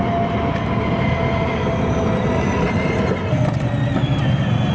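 Battery-powered ride-on toy car running along pavement: a steady whine from its electric motors and gearbox over the rumble of its hard plastic wheels on the rough surface. The rumble changes about three and a half seconds in.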